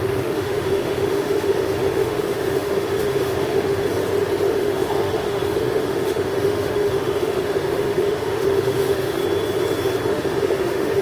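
A steady low mechanical hum, even throughout, like a fan or other motor running.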